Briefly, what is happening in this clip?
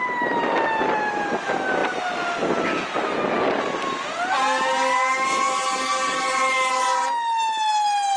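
Fire engine siren wailing: the tone holds high.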